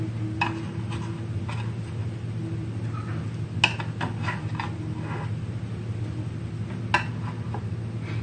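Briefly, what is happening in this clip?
Metal tongs clicking and tapping against a metal mini muffin tin as small baked pieces are picked out one at a time, in irregular short clicks over a steady low hum.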